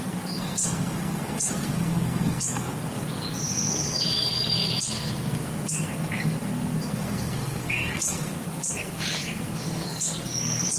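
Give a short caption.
Birdsong: many short, high chirps.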